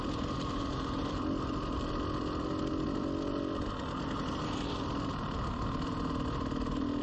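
Dirt bike engine running steadily at low trail speed over a steady rush of riding noise; about three-quarters of the way through the engine note drops as the bike slows.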